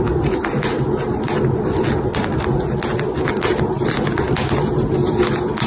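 Cockatiel cracking millet seeds off a millet spray with its beak: faint, irregular sharp clicks, about a dozen scattered across a few seconds.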